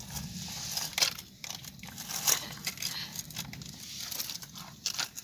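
Plastic toy wheel loader moved by hand, scraping over gritty ground as its arm lifts a wooden log onto a plastic toy trailer, with scattered clicks and knocks of plastic and wood. A steady low rumble sits underneath.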